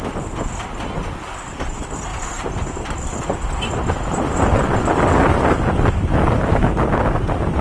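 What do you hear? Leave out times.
Riding on a motorbike.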